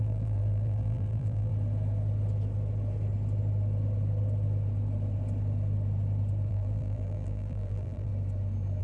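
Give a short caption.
Engine and road noise of a moving vehicle heard from inside, a steady low drone.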